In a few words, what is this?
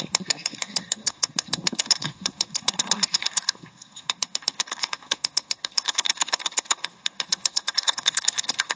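knife on bamboo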